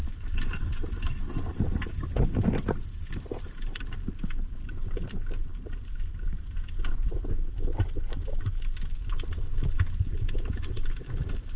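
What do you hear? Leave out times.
Underwater sound from a camera held below the surface: a muffled, low rumble of water moving against the housing, with many scattered faint clicks and crackles.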